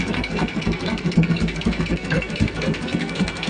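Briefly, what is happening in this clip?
Omnium type W single-cylinder stationary engine running steadily at idle on its very first start, with a fast, even firing beat.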